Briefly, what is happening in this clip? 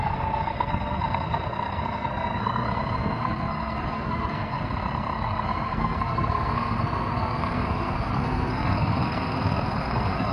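RC car's small two-stroke fuel engine running at a steady high pitch.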